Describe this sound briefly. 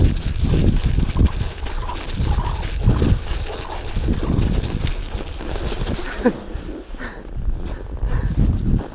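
A bicycle ridden over snow, heard from a handlebar-mounted camera: wind rumbling on the microphone and the tyres crunching through snow, with the bike jolting over bumps.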